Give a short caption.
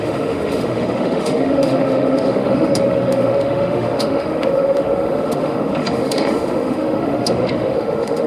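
Car driving along a paved road: steady engine and tyre noise with a constant hum, dotted with many small ticks and clicks.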